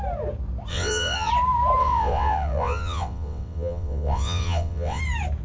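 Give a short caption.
Very young kittens, eyes just beginning to open, mewing over and over: over a dozen short, high, rising-and-falling squeaks, some overlapping. A steady low hum runs underneath.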